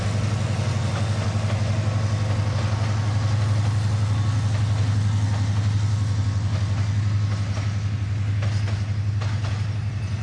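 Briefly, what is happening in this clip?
Diesel locomotive engine running as it passes.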